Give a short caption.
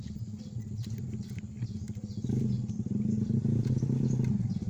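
An engine running with a low, pulsing rumble.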